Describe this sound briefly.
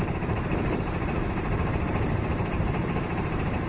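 Engine of a motorised wooden boat running steadily under way, a loud, constant drone with no change in pitch.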